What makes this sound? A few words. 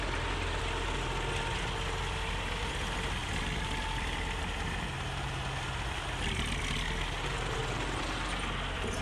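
tractor engine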